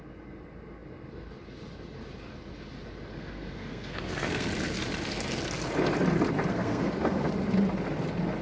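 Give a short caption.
Car-wash water spray and soap foam washing over a car's windshield, heard from inside the car as a muffled steady rush with a low hum.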